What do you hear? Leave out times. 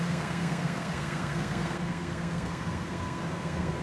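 Toronto TTC subway trains at a station platform: a steady rumble and hum of the trains moving along the platform and standing in it.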